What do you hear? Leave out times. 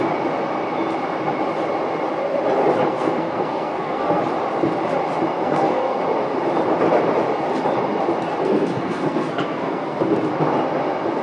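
Running noise heard inside a JR East E233-7000 series motor car (MoHa E233-7430): a steady rumble of wheels and motors with scattered clicks from the rail joints.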